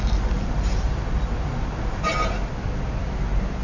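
A bite into a crusty bánh mì baguette, with faint crunching near the start, then chewing, over a steady low background rumble. A brief pitched sound comes about halfway through.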